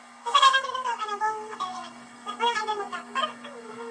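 A woman's high-pitched, wordless vocal sounds sliding up and down in pitch, in several bursts, over a steady low hum.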